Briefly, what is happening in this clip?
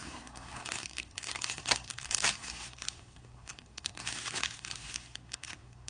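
Plastic packaging crinkling as a diamond-painting canvas in its clear plastic sleeve and a strip of sealed drill packets are handled, in several bouts.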